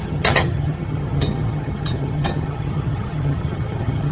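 Light, ringing clinks of glass as the small glass bowls of seasoning are handled: a quick double clink about half a second in, the loudest, then three lighter ones over the next two seconds, over a steady low hum.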